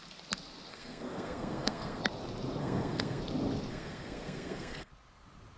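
Rain falling on a wet cobbled street, with a few sharp taps, and a low rumble of thunder that builds about a second in and rolls on for several seconds. The sound cuts off abruptly near the end.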